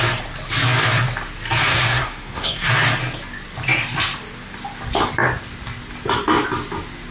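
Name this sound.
pouring liquid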